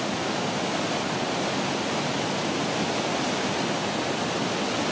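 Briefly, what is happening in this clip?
Flooded river in spate: a steady, loud roar of whitewater rapids churning over rocks.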